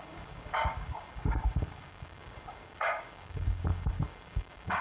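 Hands mixing raw fish pieces and sliced shallots in a glass bowl: faint wet handling and low thuds, with three sharp clicks, about a second in, three seconds in and near the end.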